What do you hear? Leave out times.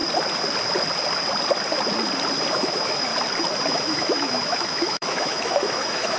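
Shallow rocky stream flowing and trickling over stones, a steady rush of water, with a steady high-pitched whine above it.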